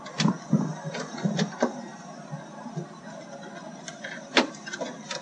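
Irregular plastic clicks and light knocks as a 1999 Toyota Sienna's interior front door handle is worked onto its mounting hooks on the bare steel door, catching on a small nub.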